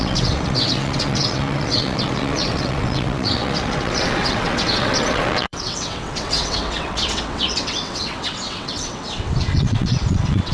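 Small birds chirping over and over in short, high notes, broken by brief dropouts three times. A few low thumps come about nine and a half seconds in.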